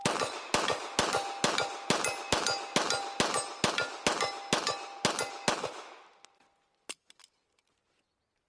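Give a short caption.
Pistol fire from a SIG P320 at steel targets, with many shots answered by the steel plate ringing.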